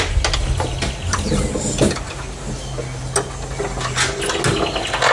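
Socket wrench with a deep socket and extension working a 10 mm nut: scattered metallic clicks and ticks of the ratchet and tools, at an uneven pace.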